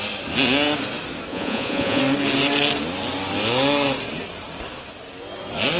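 Motoball motorcycles revving, their engine notes rising and falling in short bursts. Near the end one note rises and then holds steady.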